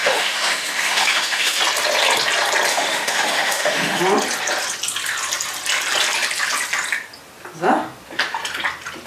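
Water poured from a glass jug into a plastic tub of water and paper pulp: a steady splashing pour that stops about six and a half seconds in.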